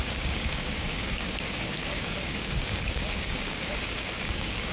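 Steady rain falling: an even hiss with a few separate drops ticking now and then.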